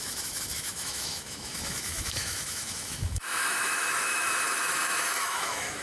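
Paper tissue rubbing wax into a scorched wooden guitar body, a soft, low scuffing. About three seconds in, the sound cuts to a louder, steady hiss of a heat gun blowing for about two seconds, warming the tissue so the wax spreads and buffs more easily.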